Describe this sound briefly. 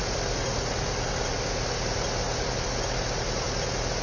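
Steady city street noise of traffic and running engines: an even rush with a low hum underneath and no distinct events.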